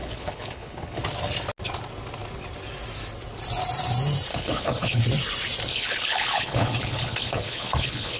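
Kitchen tap running cold water onto boiled noodles in a metal mesh strainer over a stainless steel sink, rinsing them. The water comes on about three seconds in as a steady hiss, with light clinks from the strainer, and stops abruptly near the end.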